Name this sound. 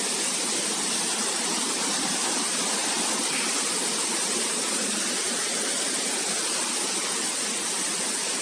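waterfall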